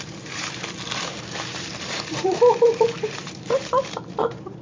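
Tissue paper crinkling and rustling as it is unwrapped by hand. The crinkling thins out in the second half, where a few short pitched sounds come in.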